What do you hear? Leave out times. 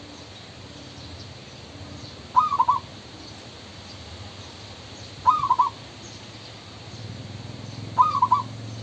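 Zebra dove cooing.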